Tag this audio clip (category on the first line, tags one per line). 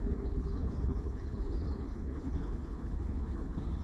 Soundscapes > Nature
alice-holt-forest
natural-soundscape
nature
phenological-recording